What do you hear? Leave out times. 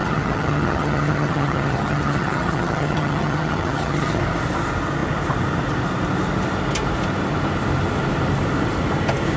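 Car driving along a snow-packed road: steady engine and tyre noise at an even level, with a few faint clicks.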